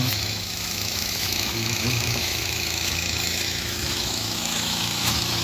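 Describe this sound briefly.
Lawn mower engine running steadily while cutting grass, a constant low hum with small swells in level now and then.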